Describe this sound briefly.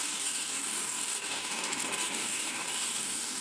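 Band saw running and cutting through a thick wooden plank along a marked gun-stock outline.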